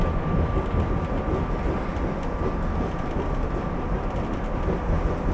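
Steady rumble of a SEPTA Regional Rail electric commuter train running along the track, heard from inside the passenger car. A faint steady whine fades out about two-thirds of the way through.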